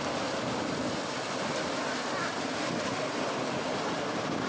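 Motorboat running on a canal, its engine and churning wake heard as a steady wash of noise, with faint voices in the mix.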